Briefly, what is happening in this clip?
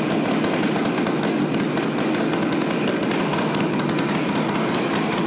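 Freshly rebuilt Buran snowmobile RMZ-640 two-stroke twin engine running steadily with no exhaust pipe or muffler fitted, on a carburettor with no cables or choke and roughly set ignition.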